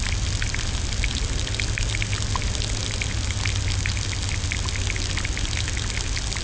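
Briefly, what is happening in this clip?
Underwater sound of a shallow muddy puddle through a hydrophone.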